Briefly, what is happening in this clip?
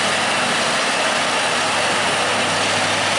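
Claas Jaguar 980 self-propelled forage harvester running steadily under load while chopping corn silage, a continuous heavy machine noise.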